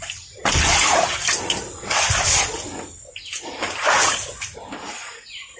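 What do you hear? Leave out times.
A long-handled floor squeegee pushing water across a wet concrete floor, in repeated scraping, splashing strokes.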